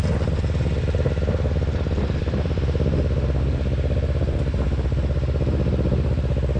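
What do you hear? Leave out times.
Motorcycle engine running while riding.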